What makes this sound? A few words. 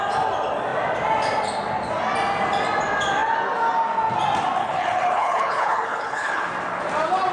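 basketball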